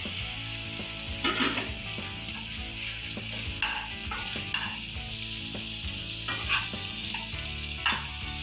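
Cooked rice sizzling in hot oil in a nonstick kadai while a perforated steel ladle stirs and tosses it, with a steady hiss and scattered short scrapes and clinks of the ladle against the pan.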